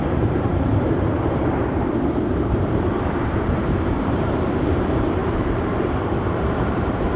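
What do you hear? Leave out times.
Pratt & Whitney PW2040 turbofans of a USAF VC-32A (Boeing 757) running steadily as the jet taxis.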